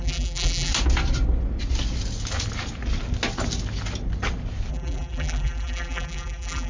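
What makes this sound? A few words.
cut-off saw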